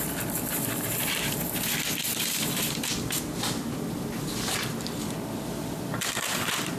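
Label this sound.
baking paper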